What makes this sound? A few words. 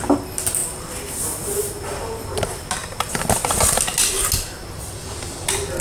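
handling noise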